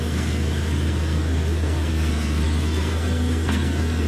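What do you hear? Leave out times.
Radio-controlled toy CAT excavator working in sand: a steady motor hum with a whine that comes and goes as the boom and bucket move, and a couple of sharp clicks.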